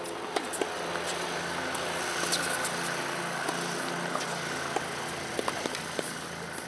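Steady drone of an engine running, with sharp pops of tennis balls struck by rackets in a rally.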